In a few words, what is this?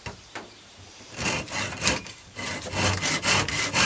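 hand saw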